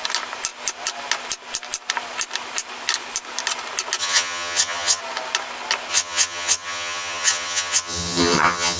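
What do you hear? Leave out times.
Chef's knife chopping carrots into sticks on a wooden cutting board.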